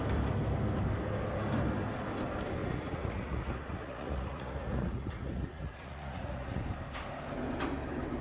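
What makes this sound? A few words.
round baler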